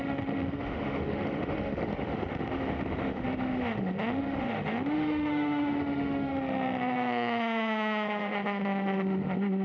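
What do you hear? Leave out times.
Suzuki GSX-R750 inline-four engine heard from onboard at track speed, its note rising and falling with the throttle over steady wind rush.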